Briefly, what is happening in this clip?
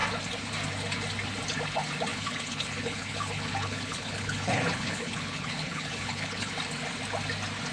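Water trickling steadily in a crab fattening tub, over a steady low hum. A few sharp knocks stand out.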